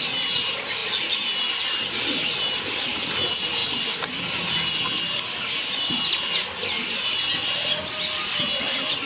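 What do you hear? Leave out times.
Outdoor nature ambience of birds and insects.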